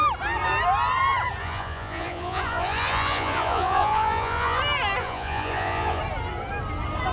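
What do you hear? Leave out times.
Crowd of many voices talking and calling out over one another.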